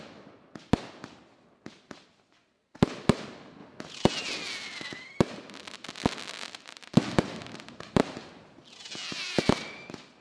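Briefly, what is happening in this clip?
Fireworks going off: a rapid run of sharp bangs and crackling, with several whistles that fall in pitch.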